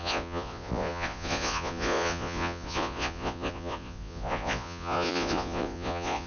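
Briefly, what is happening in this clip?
Close-up eating sounds: wide, sauce-coated strips being slurped from chopsticks and chewed, with sharp wet mouth sounds at irregular intervals.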